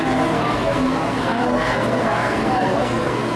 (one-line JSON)
{"title": "The Canadian Grilling Company, Mackintosh-Corry Hall, University Ave, Kingston, ON, Canada - The Canadian Grilling Company", "date": "2018-03-20 17:45:00", "description": "Please refer to the audio file for names of the location and the recordist. This soundscape recording is part of a project by members of Geography 101 at Queen’s University.", "latitude": "44.23", "longitude": "-76.50", "altitude": "92", "timezone": "America/Toronto"}